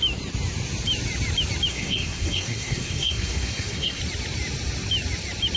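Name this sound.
plover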